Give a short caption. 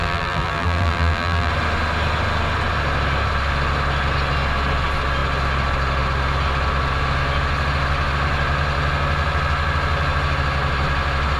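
Snowmobile engine running steadily while the sled is ridden, heard close up from the handlebars.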